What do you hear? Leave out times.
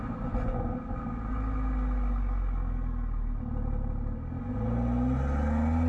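Exhaust of a BMW 340i's B58 turbocharged 3.0-litre straight-six with a catless downpipe, driven at light throttle with the exhaust valves closed.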